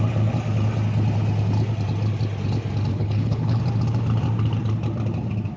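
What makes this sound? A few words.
car engine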